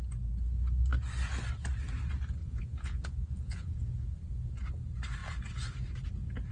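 Paper and card packaging of a CD single album rustling, crinkling and clicking as it is opened and its contents handled, with louder rustles about a second in and again about five seconds in. A steady low hum runs underneath in the car cabin.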